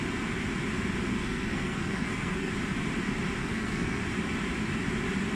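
Steady workshop background noise: an even low rumble and hiss with no distinct events.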